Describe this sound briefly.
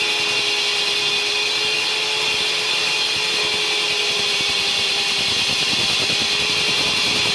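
Electric diamond core drill with a 4-inch core bit running steadily as it cuts into a concrete wall, its motor whine sagging slowly in pitch under the load of the cut.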